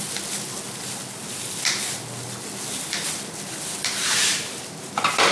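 Kitchen scissors snipping fresh coriander sprigs, with the rustle of plastic food-prep gloves handling the herbs. There are several sharp clicks, the loudest near the end.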